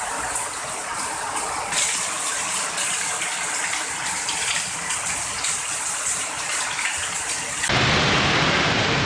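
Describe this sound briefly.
Floodwater rushing and gushing in a steady wash of noise.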